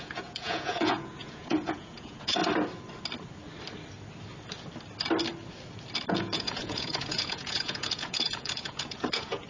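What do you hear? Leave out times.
Ratchet wrench with a 1 1/4 inch socket working an oil filter housing cap: scattered sharp metallic clicks and clanks.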